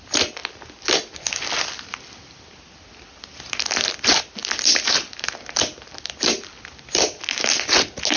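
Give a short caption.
Hands squeezing, pressing and kneading thick glossy slime with glitter and beads mixed in: sticky squishing broken by sharp crackling pops in irregular runs.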